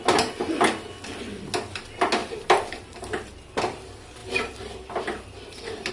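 Wooden spatula scraping and pressing thick, cooked rice flour dough around a nonstick pan, in irregular strokes about one or two a second. The dough is cooked to the stage where it comes away from the pan without sticking.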